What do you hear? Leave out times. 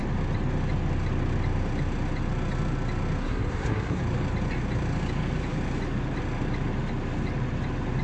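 Vehicle engine running at a low idle with road noise, heard from inside the cab.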